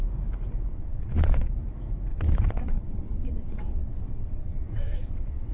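Steady low road and engine rumble inside a car moving at highway speed, with a few brief sharp knocks about a second and a half and two and a half seconds in.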